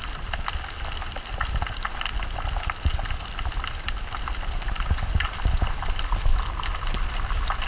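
Underwater sound picked up by a GoPro in its waterproof housing: a low rumble of water moving past the camera, with many scattered sharp clicks and crackles. One louder knock comes about six seconds in.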